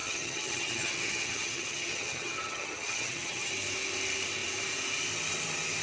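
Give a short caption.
Small electric centrifugal blower of a prototype low-cost ventilator running, pushing air through a hose into a rubber glove used as a test lung.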